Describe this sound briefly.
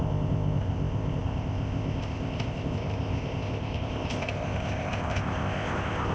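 John Deere QuikTrak stand-on mower running steadily while mowing: a constant engine drone with the rush of the cutting deck.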